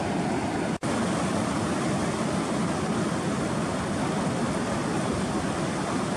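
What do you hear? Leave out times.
Rapids of the Chulyshman, a fast mountain river, rushing over boulders: a steady, loud churning of white water.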